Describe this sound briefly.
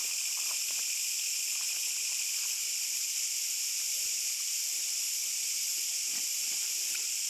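Dense, steady high-pitched hiss of a night insect chorus, with a few faint rustles and knocks from someone getting into a tent.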